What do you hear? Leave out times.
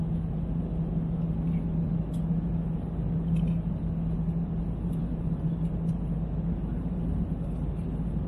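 Steady airliner cabin noise in flight: a constant low roar of engines and rushing air with a steady hum underneath. A few light clicks of plastic meal trays and a fork come through it now and then.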